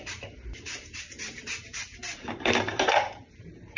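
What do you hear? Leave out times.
Soft rubbing and scratching strokes of hands and towel working through wet hair.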